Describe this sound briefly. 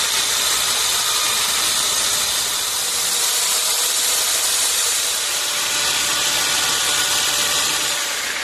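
A band sawmill running.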